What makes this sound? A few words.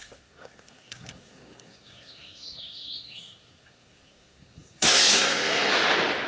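rifle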